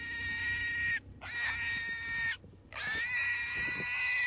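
Wild boar squealing loudly while held after being caught by hand: four long, high-pitched squeals in a row, with brief breaks between them.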